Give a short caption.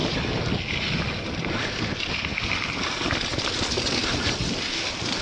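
Mountain bike descending a dry, rutted dirt singletrack: wind buffeting the microphone over the tyres rolling on loose dirt, with many small knocks and rattles from the bike as it bounces over bumps.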